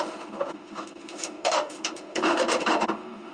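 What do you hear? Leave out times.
Electric motor of a bench-mounted horizontal drill chuck running steadily while a 12 mm bit bores mortises in wood.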